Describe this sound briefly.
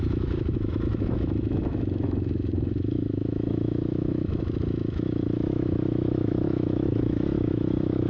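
2009 Honda CRF250R's single-cylinder four-stroke engine running under load as the dirt bike rides singletrack, its revs rising and falling with the throttle.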